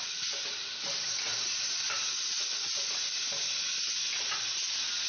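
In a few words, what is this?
paper cup machine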